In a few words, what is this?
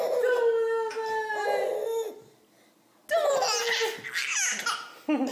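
baby laughter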